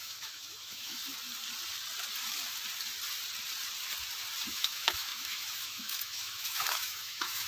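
Dry sugarcane leaves rustling and crackling as people walk through a cane field, brushing past stalks and treading on fallen leaves: a steady dry hiss with a few sharper snaps past the middle.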